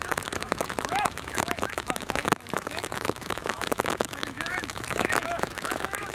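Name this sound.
rain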